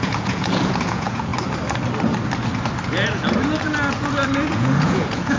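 Hooves of a gaited Tennessee Walking Horse striking a paved lane in rapid, even hoofbeats. People's voices join from about two and a half seconds in.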